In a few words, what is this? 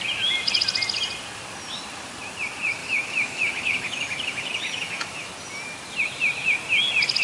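wild turkey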